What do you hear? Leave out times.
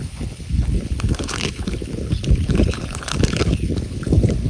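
Water sloshing and splashing softly as a hand works an opened plastic bag in the water to let tilapia fingerlings out, over an uneven low rumble.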